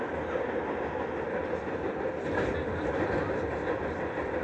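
Subway train running along the track with a steady rumble and wheel clatter.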